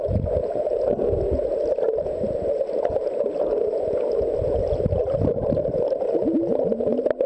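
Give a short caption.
Muffled underwater noise picked up by a camera in a waterproof housing: a steady hum with irregular low thumps and surges of moving water.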